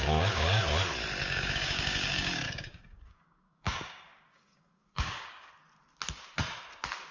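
Chainsaw running hard for about three and a half seconds, then it stops; a scattering of separate sharp knocks and snaps follows, closer together near the end.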